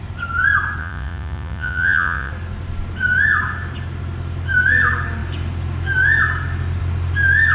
Sound effects > Animals
Tu hú bird at relative's neighbor's house. Record use Zoom H4n Pro 2025.01.16 10:35